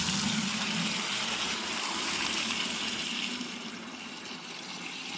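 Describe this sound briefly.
Antifreeze draining from a 1943 John Deere Model B's drain-plug hole into a plastic bucket.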